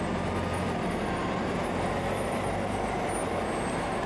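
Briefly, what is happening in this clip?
City transit bus engines running as buses pass close by and pull away, over steady loud street traffic with a low engine hum.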